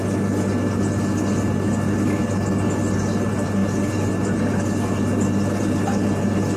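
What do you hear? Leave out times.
A reef aquarium's water circulation and pumps running steadily: a constant low hum with a thin steady tone above it, under an even wash of moving, trickling water.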